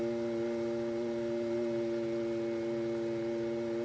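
Heathkit SB-220 linear amplifier keyed up and transmitting at high power, giving a loud, steady buzzing hum with no change in pitch.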